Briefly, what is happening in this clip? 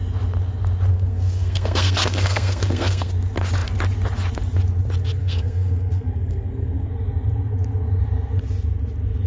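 A steady low rumble throughout.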